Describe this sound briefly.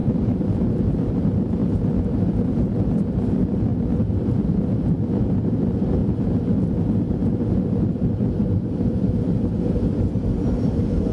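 Cabin noise of a Boeing 737-800 rolling along the runway after landing: a steady low rumble.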